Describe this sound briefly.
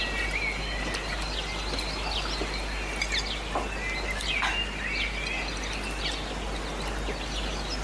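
Birds chirping and twittering in short, high calls, over a steady low hum and hiss.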